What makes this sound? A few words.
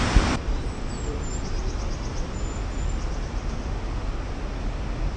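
weir water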